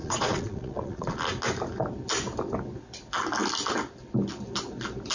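A person sipping and swallowing a drink from a glass: faint, scattered wet mouth clicks and gulps.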